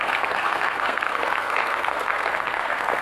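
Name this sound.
applause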